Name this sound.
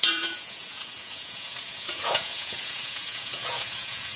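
frying pan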